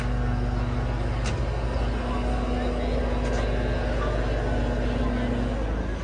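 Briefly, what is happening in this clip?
Steady low mechanical hum with faint background voices.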